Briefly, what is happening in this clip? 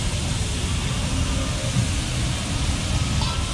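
Chicken and onions sizzling with a steady hiss on a large flat iron griddle (tawa), over a steady low rumble.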